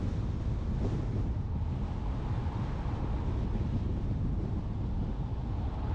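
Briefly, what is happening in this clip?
A car being driven on the road, with steady tyre and road noise and wind rush over the microphone.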